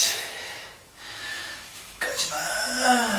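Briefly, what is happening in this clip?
A man breathing hard under strain during ab-wheel rollouts.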